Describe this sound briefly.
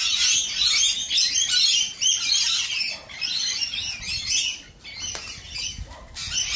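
A group of lorikeets chattering and calling in a dense, rapid stream of high-pitched squawks, coming in busy bouts with a few short lulls.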